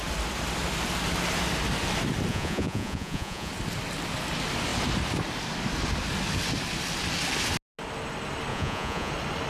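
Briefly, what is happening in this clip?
Downtown street traffic: cars passing on wet pavement, with wind on the microphone.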